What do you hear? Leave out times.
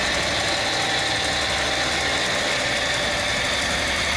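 Class 57 diesel locomotive (General Motors EMD 645 V12 two-stroke engine) running steadily with a deep hum as the train departs.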